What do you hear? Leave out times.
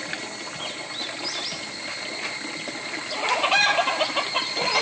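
Chickens clucking and cackling in bursts.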